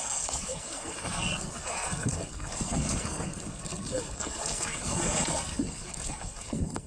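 Shallow water splashing and sloshing in irregular surges as a person wades and runs through a flooded rice paddy and churns the water with his hands.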